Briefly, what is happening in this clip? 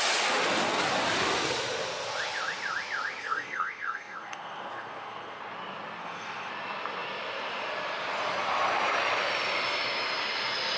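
Sukhoi Su-27/Su-30 fighter jets' twin turbofan engines passing low overhead on landing approach.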